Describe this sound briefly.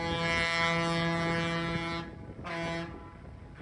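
Air horn of the 1940 EMD E5A diesel locomotive CB&Q 9911A, blown as the train approaches: the tail of a long blast, another long blast, a short one.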